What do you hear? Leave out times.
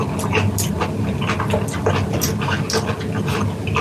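A person chewing a piece of banpeiyu pomelo flesh: a run of faint small wet clicks and smacks.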